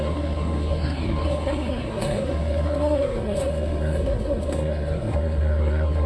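Garib Rath Express coach rolling slowly along a station platform, heard from its open door: a continuous low rumble with a steady high whine held throughout, and a few light clicks.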